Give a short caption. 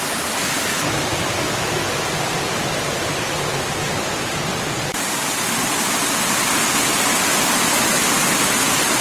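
Rushing water, a steady rush that shifts abruptly in tone and loudness several times.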